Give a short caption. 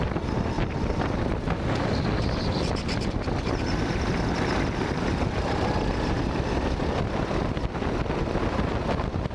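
Go-kart engine running at speed, heard through an onboard camera, under heavy wind buffeting on the microphone.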